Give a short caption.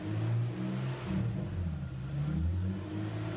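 Lexus IS300's 2JZ straight-six engine running and being revved repeatedly.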